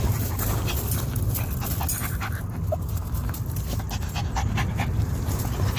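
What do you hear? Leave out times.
Sable parti toy poodle puppy panting with excitement, with many sharp clicks and crunches of pea gravel under paws and feet.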